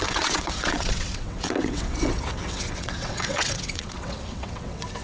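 A small metal hand trowel working potting soil in a flowerpot: crunchy scrapes and clicks, the sharpest nearly two seconds in, then fainter scattered ticks.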